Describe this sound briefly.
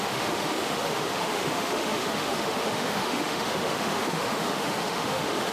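Steady rush of a rocky stream, water running over stones in small cascades.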